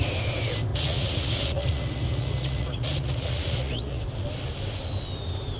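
Eerie ambient drone: a steady low rumble under a high hiss, with thin whistling tones that glide. Near the start one whistle falls briefly; about four seconds in another rises sharply and then sinks slowly over two seconds.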